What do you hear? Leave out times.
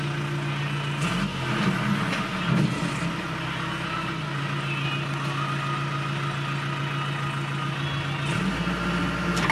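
Case backhoe loader's diesel engine running steadily, its pitch stepping up and down a few times as the hydraulics are worked.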